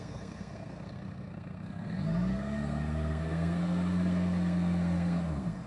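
Engine of an off-road 4x4 bogged down in mud, idling, then revved up sharply about one and a half seconds in. It is held at high revs for about three seconds, then drops back to idle.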